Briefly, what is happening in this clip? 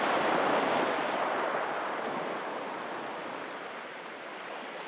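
Small sea waves breaking and washing over a pebble beach.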